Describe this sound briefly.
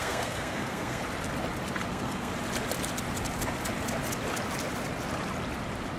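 Shallow water splashing and rushing as a dog runs through it, a steady wash of water noise dotted with small splashes.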